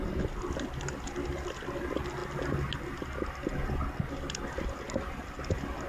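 Underwater sound from a diver's camera on a coral reef: a steady low rumble with scattered irregular clicks and pops.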